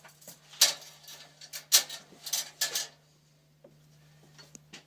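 Metal objects clattering and clinking as they are handled and set down on a workbench: several sharp clanks with a brief metallic ring in the first three seconds, then a few light taps.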